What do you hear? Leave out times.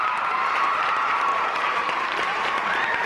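Audience applauding, with high-pitched cheering held over the clapping for most of the time.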